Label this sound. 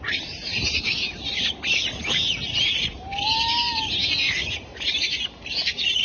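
monkey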